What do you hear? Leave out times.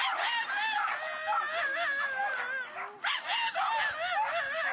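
Dog barking, howling and yelping almost without pause, with a couple of brief breaks.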